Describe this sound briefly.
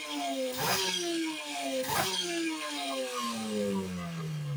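Kawasaki Ninja 150 single-cylinder two-stroke engine through a full stainless racing exhaust, revved in quick throttle blips with the revs falling back after each. It has a dry exhaust note.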